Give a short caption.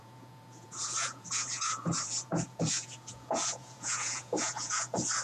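Writing by hand.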